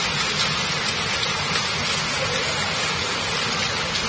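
Heavy rain falling steadily on floodwater, a dense, even hiss.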